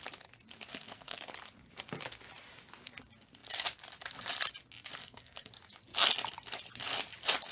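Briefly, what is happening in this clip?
A Panini Prizm World Cup trading-card box being torn open and its foil-wrapped card packs crinkling as they are pulled out and stacked, an irregular run of crackles with several sharper, louder ones.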